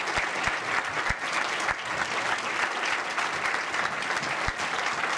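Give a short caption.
Audience applauding, a sustained steady round of clapping.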